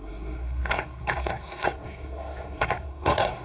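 Plastic DVD case being handled: scattered light clicks and rustles of the paper insert, then two sharp clicks close together a little past two and a half seconds in as the case snaps shut.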